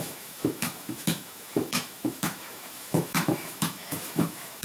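A small ball slapped back and forth by hand and bouncing on carpet: a quick series of short, sharp taps, about two a second.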